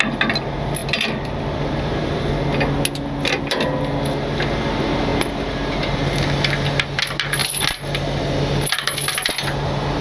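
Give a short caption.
Steel safety chains clinking and rattling as they are handled and hooked onto a tow truck's underlift and body.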